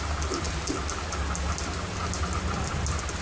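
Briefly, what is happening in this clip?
African pygmy hedgehog eating wet canned cat food from a plate.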